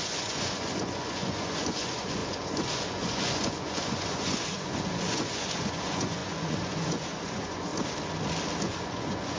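Hurricane wind and heavy rain beating on a car, heard from inside the cabin: a loud, steady rush of rain and gusts.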